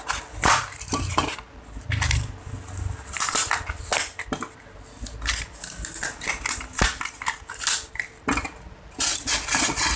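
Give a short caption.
Styrofoam being broken and torn apart by hand.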